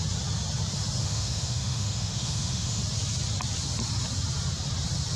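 Steady outdoor background noise: a low rumble of wind on the microphone under a constant high hiss, with a short tick about three and a half seconds in. No monkey calls.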